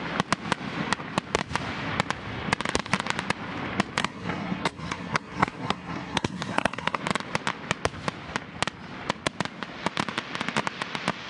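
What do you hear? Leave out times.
Fireworks finale.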